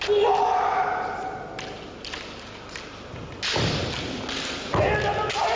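Bamboo shinai clacking against each other in sharp knocks as two kendo fencers spar. A long, held kiai shout comes about half a second in and another near the end.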